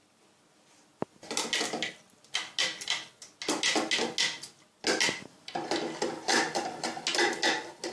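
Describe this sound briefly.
Wire balloon whisk beating yeast into milk in a plastic measuring jug, its tines rattling rapidly against the jug's sides in two long bouts.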